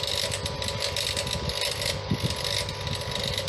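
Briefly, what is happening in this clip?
Small bench grinder running with a steady motor hum, and the scratchy rasp of a short brass rod being ground to a point against the stone.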